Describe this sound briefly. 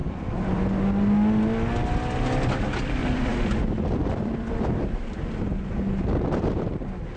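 Mitsubishi Lancer Evolution's turbocharged four-cylinder engine heard from inside the cabin during a hard autocross run.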